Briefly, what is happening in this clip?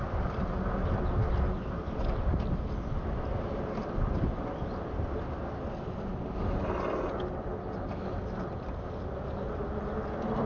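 Steady rumble of an e-bike ride: wind on the microphone and tyre noise on the trail, with a faint low hum and a few light clicks.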